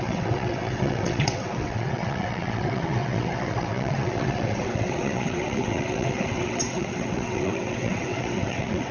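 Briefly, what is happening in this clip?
Cavalier King Charles Spaniel puppy wriggling and rolling on a fabric couch while mouthing and pawing a ball: steady rustling and rubbing.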